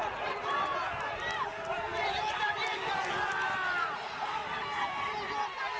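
Trackside crowd shouting and cheering during a horse race, many voices yelling over one another in rising and falling cries.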